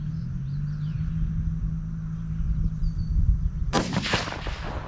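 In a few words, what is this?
rifle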